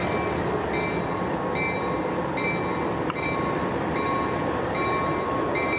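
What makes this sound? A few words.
diesel locomotive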